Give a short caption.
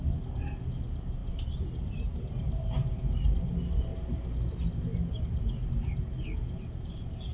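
Small birds chirping in many quick, short high notes throughout, over a steady low rumble.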